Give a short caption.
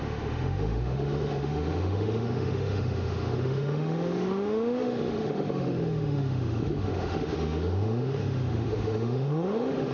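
Supercharged LS3 6.2-litre V8 idling through a custom stainless steel dual exhaust and being revved repeatedly in place. Four revs climb high and fall back to idle, with a few smaller blips between them.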